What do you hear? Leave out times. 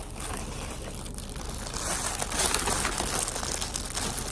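Thin disposable plastic gloves crinkling and rustling as the hands pick apart banana flower florets and pull out their pistils. The rustling is irregular, with a few small sharp snaps.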